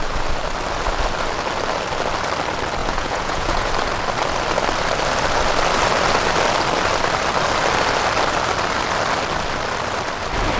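Steady rain falling on a tent's fabric.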